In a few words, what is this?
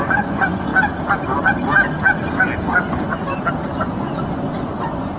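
goose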